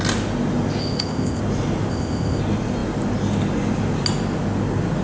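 A spoon stirring a moist shredded mixture in a glass mixing bowl, clinking against the glass three times, sharpest about three and a half seconds in. A steady low hum runs underneath.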